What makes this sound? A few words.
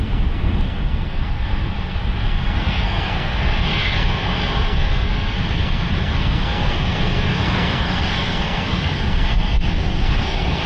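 jet engine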